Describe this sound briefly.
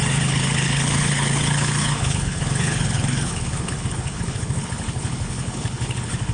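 Motorcycle engine of a motorcycle-and-sidecar tricycle running steadily under way, heard from inside the sidecar.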